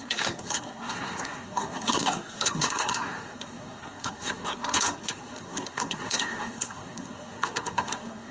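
Irregular clicks, taps and light rattles of a braided SAS cable being handled and pressed into place against the metal chassis and plastic cable clips inside a Dell PowerEdge T610 server.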